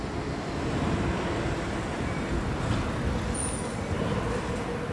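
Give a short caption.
Steady city road traffic noise.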